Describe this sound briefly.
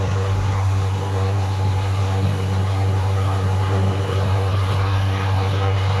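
Kubota DC60 combine harvester's diesel engine running steadily as the machine drives forward on its tracks.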